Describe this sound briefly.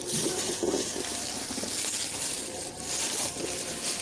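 Black bubble-wrap packing plastic crinkling and rustling as it is handled and pulled off a cardboard box.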